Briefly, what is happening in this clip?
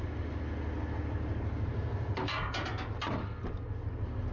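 Heavy truck diesel engine idling with a steady low hum, with scattered metal clinks and knocks.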